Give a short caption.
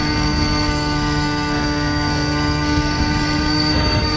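Brushless electric motor and propeller of an RC flying wing whining steadily in flight, heard from the onboard camera with wind rushing over it. The pitch shifts slightly a few times as the throttle changes.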